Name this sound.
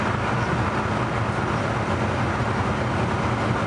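train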